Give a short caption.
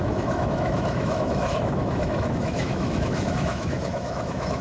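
Express passenger train running along the track.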